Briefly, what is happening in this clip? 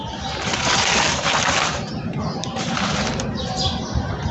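Paper notebook pages rustling and flapping as a hand turns them over and smooths them down, in a few short bursts.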